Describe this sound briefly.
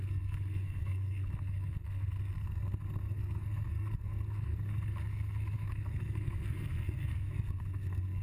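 Suzuki GSX-R 750's inline-four engine heard from the rider's seat, running steadily at cruising speed over wind noise.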